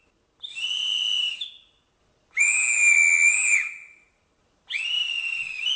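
Shunting-signal whistle blasts played by the ESU LokSound 5L sound decoder of a Gauge 1 Köf II model locomotive. There are three separate high whistle tones of about a second each, the middle one slightly longer and the last wavering in pitch near its end. The tail of an earlier blast is heard at the very start.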